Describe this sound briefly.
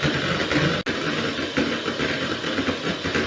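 Elif electric hand mixer whipping egg whites and sugar into a stiff meringue in a plastic bowl.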